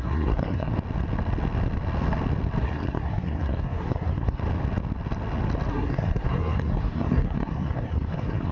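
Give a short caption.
Steady wind rushing over a bicycle-mounted camera's microphone while riding, mixed with tyre and road rumble.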